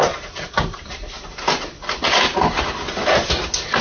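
Cardboard packaging being handled and opened: a string of short, irregular scrapes and rustles.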